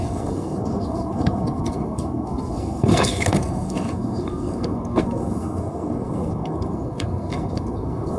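Handling noise: a short burst of sharp clicks and rustle about three seconds in, then a couple of lighter single clicks, over a steady low outdoor hum.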